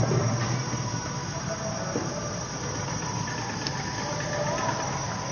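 Insects droning in one steady high-pitched tone, with a brief low thump at the very start.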